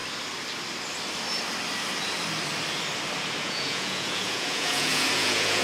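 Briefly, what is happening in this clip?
Road traffic: a steady hum of passing cars and motorbikes.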